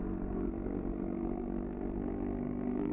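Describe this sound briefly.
KTM 690 SMC-R's single-cylinder engine through an Arrow Thunder slip-on exhaust with its dB-killer fitted, ridden on the open road. Its pitch climbs and drops in steps through the first part.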